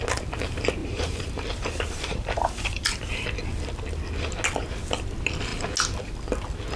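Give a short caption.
Close-miked chewing of a chicken gyro in a soft flour tortilla with cucumber and onion: scattered sharp wet mouth clicks and smacks.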